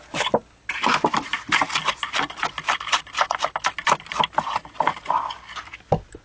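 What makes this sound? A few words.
ink dauber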